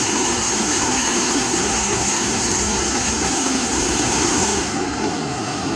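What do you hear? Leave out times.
Diesel engines of hydraulic excavators running steadily under working load, with a thin high whine held above the drone.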